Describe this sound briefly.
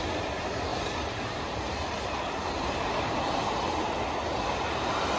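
Container freight train rolling past at close range, its loaded flat wagons running steadily over the rails.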